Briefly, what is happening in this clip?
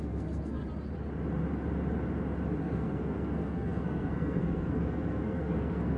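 Airliner cabin noise of an Airbus A320-214 in cruise.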